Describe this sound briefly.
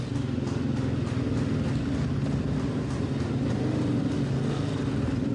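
Several KTM rally motorcycles running at low revs as they ride slowly in, the engines' steady note overlapping throughout.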